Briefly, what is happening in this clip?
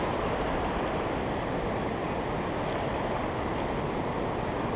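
Steady rushing of river rapids, water running fast over rocks.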